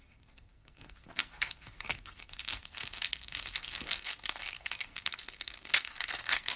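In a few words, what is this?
card pack wrapper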